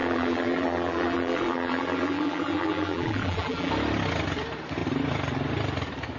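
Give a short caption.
ATV engine running under load on a rough dirt track.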